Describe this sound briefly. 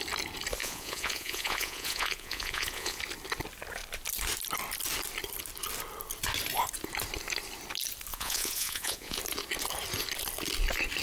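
Close-miked eating sounds of a man biting and chewing pizza, the crust crunching in many short, sharp crackles.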